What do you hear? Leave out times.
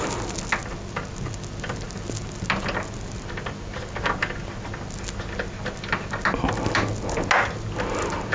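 Handling noise from fitting a graphics card into a steel PC case: scattered clicks, taps and light scrapes of metal parts.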